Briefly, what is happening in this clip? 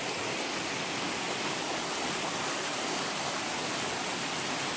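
Shallow river rapids rushing steadily over rocks, a continuous even noise of white water.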